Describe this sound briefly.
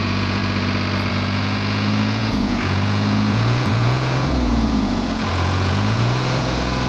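New Holland TT55 tractor's three-cylinder diesel engine idling steadily.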